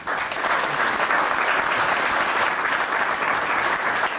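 Audience applauding, a dense, steady patter of many hands clapping that breaks out at the start and keeps up.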